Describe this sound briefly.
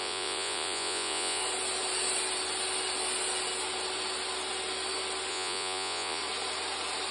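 Table saw running steadily with a steady motor whine, its blade raised full height to mill the back of a baseboard's coped end as the board is slid back and forth across it.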